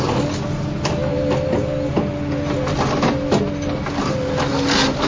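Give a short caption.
Ponsse Scorpion King forestry harvester at work: engine and hydraulics running steadily with a constant whine, under a run of irregular cracks and knocks as wood is handled by the H6 harvester head.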